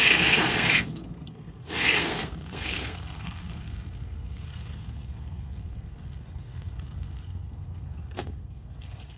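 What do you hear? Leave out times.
Water spraying in short bursts over a Haworthia offset held in the hand, rinsing soil off its roots.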